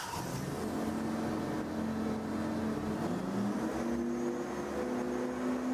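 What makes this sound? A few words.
ice resurfacer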